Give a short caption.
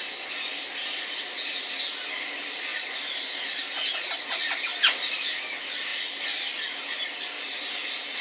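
Indian ringneck parrot giving a steady stream of high-pitched squeaky chatter.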